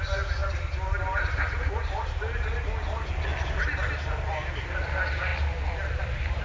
Lillingstone Dayrell with Luffield Abbey, UK - british motorcycle garnd prix 2013 ...
moto3 race 2013 ... warm up lap and first few race laps ... lavalier mics ...